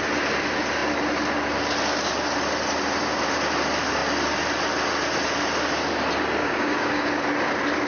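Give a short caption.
Plasser track-tamping machine running loudly and steadily, with a constant engine and hydraulic hum as its tamping unit works the ballast under the sleepers.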